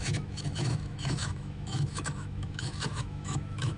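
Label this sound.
frost scraping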